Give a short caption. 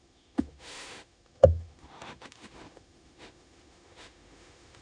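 A folding knife slitting packing tape on a long cardboard shipping box.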